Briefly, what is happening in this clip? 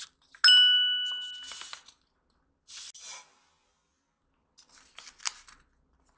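Origami paper crinkling and rustling in short scattered bursts as it is creased and folded by hand.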